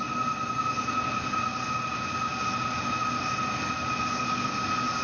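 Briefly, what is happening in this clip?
DoAll vertical bandsaw cutting a thick metal disc, the blade giving a steady high squeal while in the cut.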